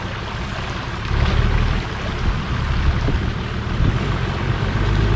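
A 4x4's engine running as it wades through a river, over the rush of the water around it; the engine grows louder in the last couple of seconds.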